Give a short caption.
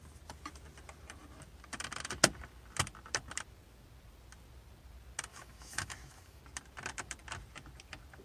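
Plastic pry tool working under the edge of an Audi A5's climate control panel: scattered small clicks and scrapes of hard plastic.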